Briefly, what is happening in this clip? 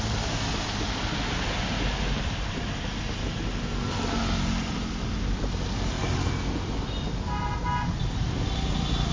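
Road traffic running steadily.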